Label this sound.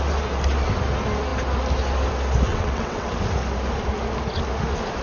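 honeybees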